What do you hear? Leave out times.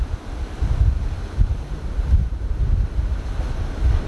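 Ocean surf breaking and churning as whitewater, a steady rushing hiss, with wind buffeting the microphone in a gusty low rumble.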